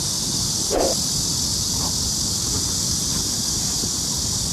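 Steady, high-pitched insect buzzing outdoors, with a single short, sharp sound about a second in.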